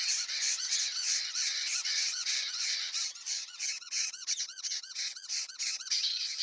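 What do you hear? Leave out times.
Several unfeathered baby caique parrot chicks screaming nonstop.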